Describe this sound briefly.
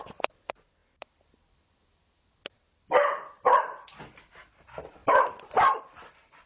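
A dog barking in short, sharp pairs.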